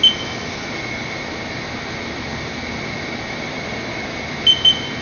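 Haas VF5 vertical machining center's CAT 50 geared spindle running at a steady speed: a steady mechanical hum with a constant high whine. Three short high beeps sound over it, one about a third of half a second in and two close together near the end.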